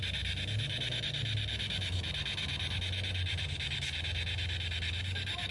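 Spirit box sweeping through radio frequencies: a steady, rapidly chopped rasping static with a low hum underneath.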